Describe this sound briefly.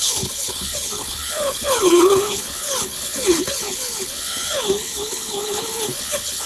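Handheld rotary tool drilling out the rivet of a die-cast toy's base, its high whine dipping in pitch and recovering again and again as the bit bites into the metal.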